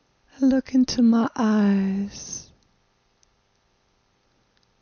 Speech > Conversation / Crowd
Heey, lookin' to my eyes
english, talk, meditation, speak, female, voice, vocal